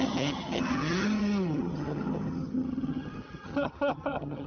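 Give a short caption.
Dirt bike engines revving up and down repeatedly, loud throughout.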